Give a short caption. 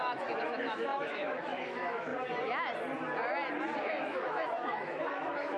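Mostly speech: women talking close by over the steady chatter of many voices in a busy bar room.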